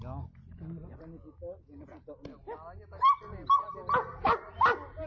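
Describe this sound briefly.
Young Dobermann barking.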